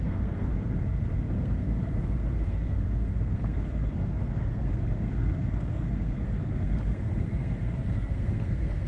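Steady cabin noise of a jet airliner descending on approach: engine and rushing-air noise, mostly a deep rumble, with a faint thin steady tone above it.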